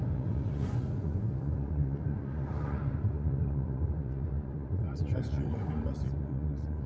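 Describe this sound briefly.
Steady low rumble of road and engine noise heard from inside a moving car's cabin.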